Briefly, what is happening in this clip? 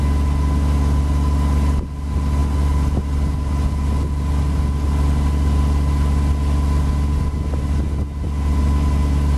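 Tour boat's engine running steadily under way, heard from on board as a loud, even low hum with a thin steady whine above it.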